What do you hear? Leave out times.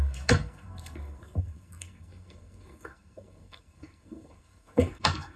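Close-up eating sounds: chewing, with sharp clicks of spoons and forks against plates scattered through.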